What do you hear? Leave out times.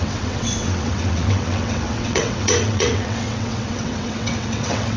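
Scattered metal clinks and sharp knocks from pistons being tapped down through a ring compressor into a Hyundai i10 engine block.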